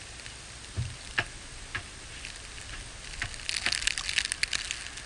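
Blizzard wind buffeting the microphone with low thumps, the strongest about half a second in, and wind-driven snow ticking and crackling against the camera, growing dense from about three and a half seconds in.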